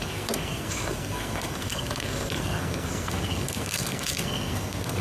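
Outdoor ambience: a low steady rumble with scattered sharp clicks and taps, bunched a little before the end, and faint high chirping.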